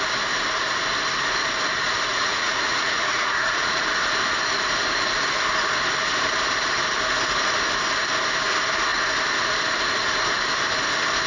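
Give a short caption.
Steady wind rush over a helmet-mounted action camera while riding a Piaggio Beverly 500 scooter at road speed, with the scooter's engine running underneath.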